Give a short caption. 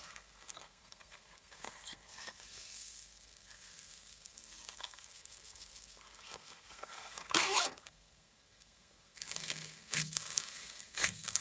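A zipper on a foam rainbow pouch being pulled in short strokes.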